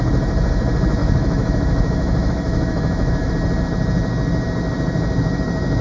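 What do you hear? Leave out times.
Steady engine hum of a news helicopter, with a few unchanging whining tones over a low rumble.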